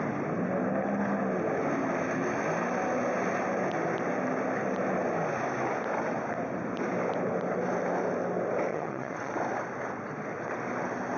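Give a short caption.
Jet ski engine running at speed, its pitch rising and falling as it carves turns, with the rushing hiss of spray thrown off the water.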